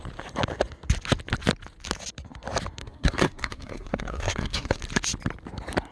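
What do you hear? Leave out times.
Phone handling noise: fingers rubbing, scraping and knocking against the phone right at its microphone as it is picked up and moved about, a dense crackle of scrapes and sharp clicks.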